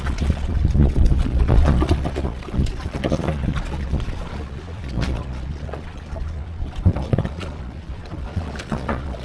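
Wind buffeting the camera microphone, with water sloshing around the fishing kayaks and scattered small knocks of hull and gear.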